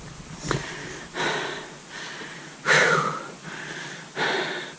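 A person breathing hard: a series of loud, noisy breaths about a second apart.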